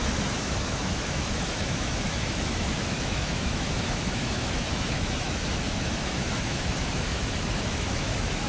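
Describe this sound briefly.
Athirappilly waterfall in heavy monsoon flow: a dense, steady rush of water pouring over the falls and churning in the plunge pool, an even noise with no breaks.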